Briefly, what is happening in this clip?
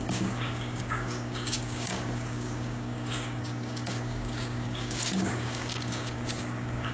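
A kitten playing with a feather wand toy.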